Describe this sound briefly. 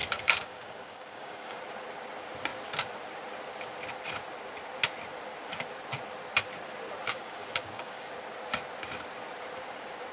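Metal screwdriver clicking against the steel case and screws of a Dahua DVR: a dozen or so sharp, irregular clicks.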